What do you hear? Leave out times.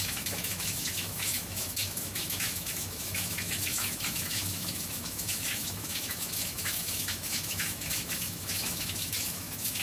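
Rain falling steadily, with many separate drops heard close by as irregular ticks, over a low steady hum.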